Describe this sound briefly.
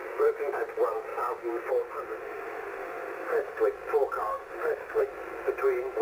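Shannon Volmet aviation weather broadcast received on 5505 kHz upper sideband through a Yaesu FT-840 transceiver's speaker: a voice reading airport forecasts, narrow and tinny over a steady shortwave hiss, its strength rising and dipping.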